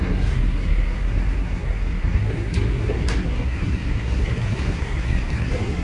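Heavy trucks' diesel engines running, a steady low rumble, with a short faint tone and a couple of clicks about three seconds in.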